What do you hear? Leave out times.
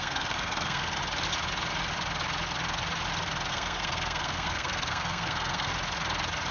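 Diesel tractor engines running steadily at an even pitch: a Massey Ferguson 385 and a Russian-built tractor chained ahead of it.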